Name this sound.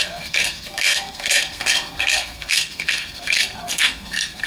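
plastic container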